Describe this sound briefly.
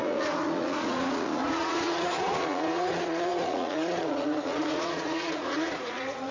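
A drift car's engine revving hard, rising and falling in pitch again and again as it is held on the limiter through the corners, with tyres squealing as it slides through the bend.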